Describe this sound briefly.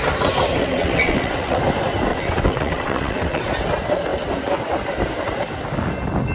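Metra commuter train of stainless bilevel gallery cars, cab car leading, rolling past close by.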